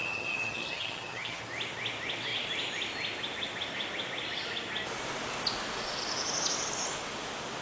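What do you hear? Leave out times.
Songbirds singing.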